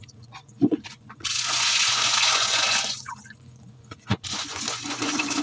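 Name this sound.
pouring water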